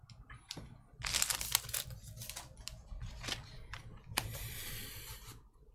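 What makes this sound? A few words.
foil wrapper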